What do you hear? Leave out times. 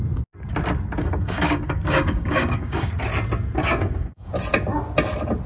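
Socket ratchet wrench clicking in quick runs as bolts are turned into the vehicle frame to mount a tow hitch.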